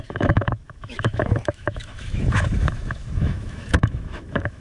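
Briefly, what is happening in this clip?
A hooked largemouth bass is reeled to the boat and lifted out.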